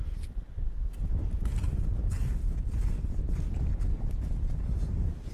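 Wind buffeting the microphone: a loud, steady low rumble, broken by a few brief knocks and scrapes.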